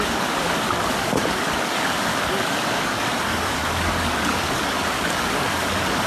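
Fast mountain river rushing over rocks, a steady wash of water noise, with one sharp knock about one and a half seconds in.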